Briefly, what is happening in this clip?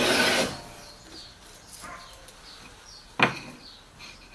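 Hand plane shaving along a thin wooden strip.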